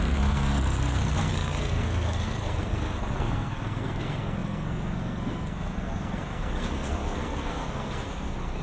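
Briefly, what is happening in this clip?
Road traffic.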